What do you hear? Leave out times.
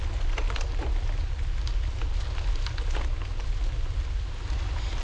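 Steady low rumble of wind on the microphone while moving, with scattered clicks and rattles.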